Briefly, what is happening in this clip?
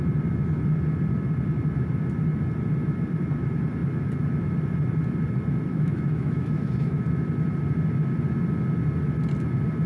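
Steady cabin noise inside a Boeing 787-10 airliner: a constant low rumble of airflow and engines, with a few thin, steady high whines on top.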